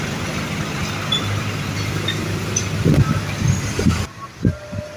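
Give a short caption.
Steady low hum of a standing train, two held tones under general outdoor noise.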